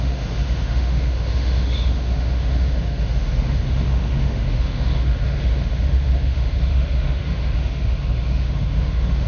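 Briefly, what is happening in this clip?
Chevrolet pickup truck pulling a loaded car trailer past at low speed: a steady low rumble.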